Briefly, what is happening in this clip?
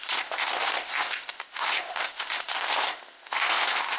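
Clear plastic packaging bag crinkling and rustling as it is handled while small scissors cut at its plastic tag fastener. The crinkling comes in irregular clusters with short pauses.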